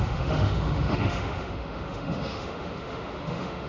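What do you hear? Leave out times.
JR Hokkaido 721 series electric train running, heard from inside the passenger car.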